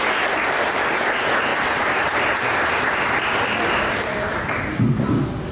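Audience applause that dies away about four and a half seconds in, followed by a few low bumps as a microphone is handled and lifted off its stand.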